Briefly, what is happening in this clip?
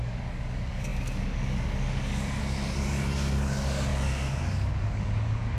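Road traffic: a steady low engine rumble.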